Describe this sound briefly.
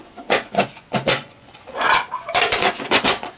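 Aluminium military mess tin and stove parts being handled, knocking and clinking against each other in a string of separate sharp metal knocks with short ringing.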